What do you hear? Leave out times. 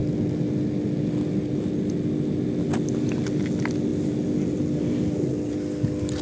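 Steady electrical hum of a 400/220 kV substation: a low drone made of several fixed tones, one standing out above the rest, over a low rumbling noise.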